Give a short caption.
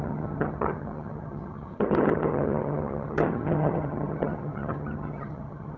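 Fireworks going off at a distance.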